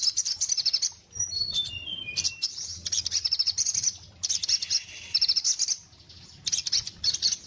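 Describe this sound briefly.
Caged male olive-backed sunbird (sogon) singing loudly.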